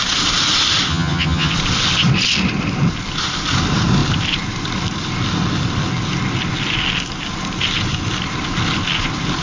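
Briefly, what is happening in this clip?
Skis sliding and scraping over groomed snow.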